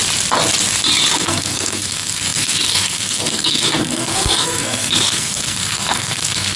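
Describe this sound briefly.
Egg, carrots and peas sizzling in oil in a wok while a spatula scrapes and tosses them: a steady sizzle with repeated scraping strokes against the pan.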